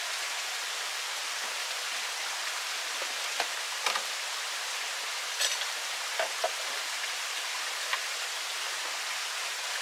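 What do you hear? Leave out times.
Steady rush of flowing stream water.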